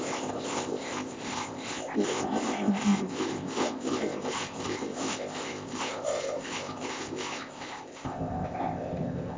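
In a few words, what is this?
crosscut saw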